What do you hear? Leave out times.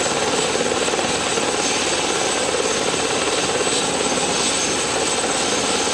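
Helicopter sitting on the deck with its engines running and main rotor turning.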